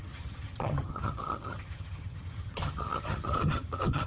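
A person breathing hard close to the phone microphone: quiet at first, then a run of quick, heavy breaths about twice a second toward the end.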